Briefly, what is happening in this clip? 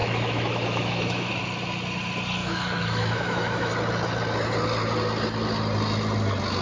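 Small crawler bulldozer's diesel engine running steadily under load as it pushes fill.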